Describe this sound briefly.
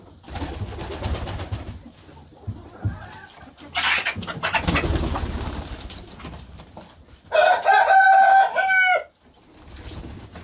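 Domestic pigeons and chickens feeding together, with pecking and scuffling around the grain and clucking.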